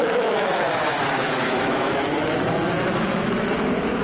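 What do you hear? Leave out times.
Jet engine of a General Dynamics F-16AM Fighting Falcon (Pratt & Whitney F100 turbofan) during a display flight.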